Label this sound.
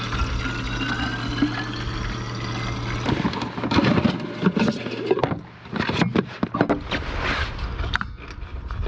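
fuel pouring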